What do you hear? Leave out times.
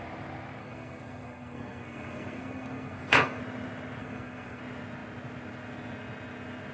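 Komatsu PC120-5 excavator's diesel engine running steadily under hydraulic load as it digs sand, the engine note rising a little as it works. Several sharp clanks from the bucket and arm break through.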